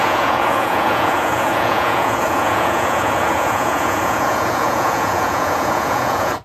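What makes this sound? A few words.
gas torch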